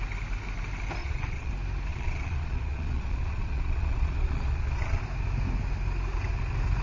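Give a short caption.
Diesel engines of a JCB backhoe loader and a small farm tractor running steadily close by, a continuous low rumble with a faint steady high whine over it.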